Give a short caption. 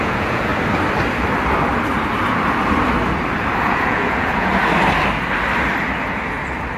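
Road traffic going by.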